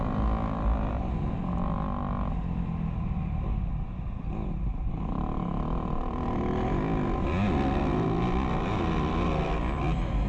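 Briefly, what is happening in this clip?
Motocross bike engine running hard, its note rising and falling as the throttle is opened and closed, with a steady wind rumble over the microphone of the onboard camera.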